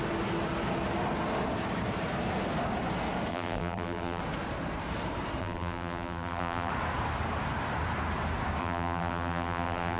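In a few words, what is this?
jet airliner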